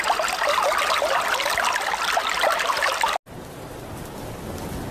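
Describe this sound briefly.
A run of nature recordings joined by abrupt cuts.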